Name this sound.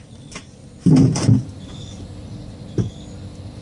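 styrofoam box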